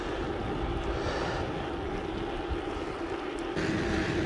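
Wind rushing and buffeting over the microphone of a bicycle-mounted camera as a mountain bike rolls fast on fresh asphalt. Near the end the rush gets louder and a steady low hum joins in.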